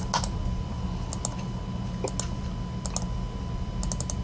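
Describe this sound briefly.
Scattered clicks of a computer mouse and keyboard, a dozen or so at uneven intervals.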